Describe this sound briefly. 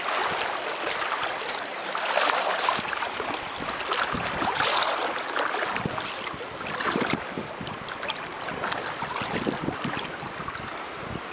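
Water splashing and sloshing close by, continual and uneven, as a dog paddles through a creek.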